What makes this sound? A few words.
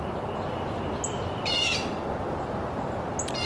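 bird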